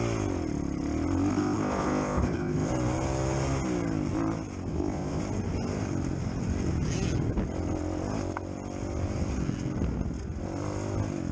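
Dirt bike engine under way, revving up and easing off again and again as the throttle opens and closes, with a drop in revs about four and a half seconds in and again near the middle.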